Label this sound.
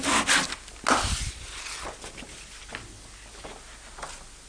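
paper handling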